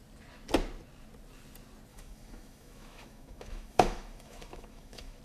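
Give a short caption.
Sealed cardboard trading-card boxes being handled and set down on a table: a few sharp knocks.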